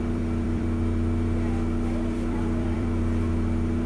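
Kobe New Transit 3000 series automated guideway train standing still at a station: a steady electrical hum with air-conditioning running, no rise or fall in pitch.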